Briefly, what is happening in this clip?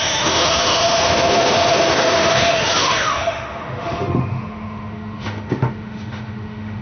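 Clicks and knocks of wood being handled and set against the saw's fence.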